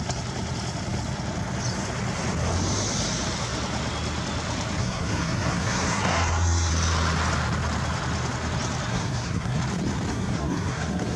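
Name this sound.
tractor engine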